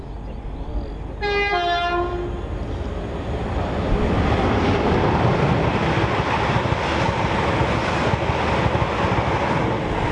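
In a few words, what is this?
train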